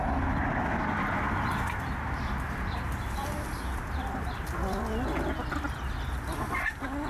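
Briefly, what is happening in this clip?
A flock of laying hens clucking softly as they forage.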